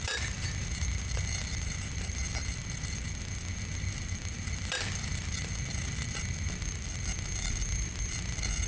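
Baseball bat hitting pitched balls in batting practice: three sharp cracks, each with a brief ring, about four and a half seconds apart, over a faint low steady rumble.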